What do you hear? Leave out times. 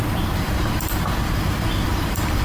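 Computer mouse clicking.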